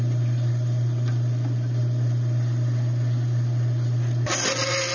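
Benchtop bandsaw running with a steady low hum; about four and a half seconds in, the blade starts cutting into a hardened plastic pipe with a sudden loud, noisy cut.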